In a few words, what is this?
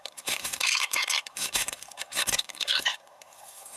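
fiberglass tube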